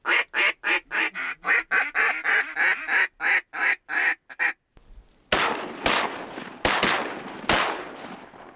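A rapid quacking series on a duck call for about four seconds as ducks come in, then a volley of about seven shotgun shots from several guns over some three seconds, some shots nearly together, fired at the flock.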